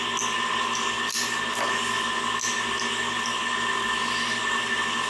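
Fingers picking at the small plastic-wrapped parts of a little stand: a few sharp, small clicks and crinkles in the first few seconds, then only handling. A steady background hum runs under it.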